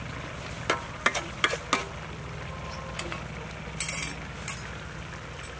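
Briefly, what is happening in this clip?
A metal ladle clinks and scrapes against a steel wok of simmering fish broth, with liquid poured into the pan.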